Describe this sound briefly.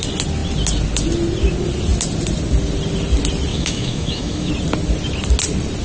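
Irregular sharp clicks and snaps, scattered a few at a time.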